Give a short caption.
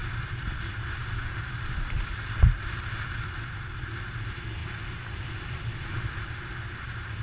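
Giant Trance Advanced full-suspension mountain bike ridden over a rough dirt and gravel track, heard from a handlebar-mounted action camera: tyre rumble with frequent knocks and rattles from the bike and camera mount over bumps.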